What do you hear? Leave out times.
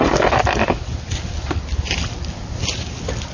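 Breaths blown hard into a large water-filled balloon: a few long blows with pauses between them.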